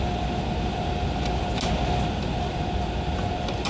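Two faint clicks of small screws being set by hand into the circuit board's standoffs, one about two seconds in and one near the end, over a quiet steady hum.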